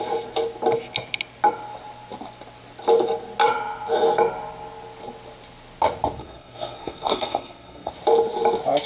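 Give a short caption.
Hands tearing open a trading-card hanger box and crinkling its packaging, in irregular bursts of ripping and rustling.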